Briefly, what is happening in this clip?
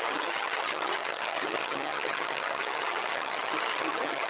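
Mountain river flowing: a steady, continuous rush of water.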